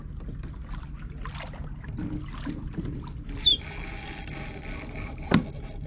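Water sloshing and lapping around a fishing kayak at sea, with a low rumble. From about halfway through a steadier whir comes in, with a brief high falling whistle, and there is a single sharp knock about a second before the end.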